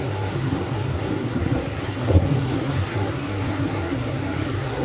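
Steady low hum of a running kitchen appliance, with a few soft taps and scrapes of a spatula stirring chicken in tomato sauce in a nonstick frying pan.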